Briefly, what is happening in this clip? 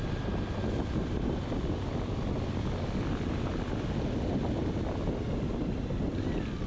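A vehicle's engine running steadily under heavy wind noise on the microphone, with a constant low hum.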